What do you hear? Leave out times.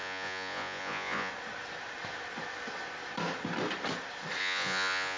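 A kettle and a thermos airpot being handled.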